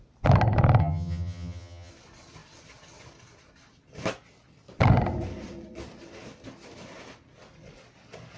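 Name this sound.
wiping cloth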